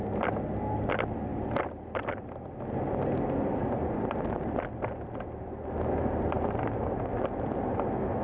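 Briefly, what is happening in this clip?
Cab interior of a 1987 Ford Ranger pickup with its 2.9L Cologne V6, pulling away from a stop and cruising along a city street, engine and road noise steady.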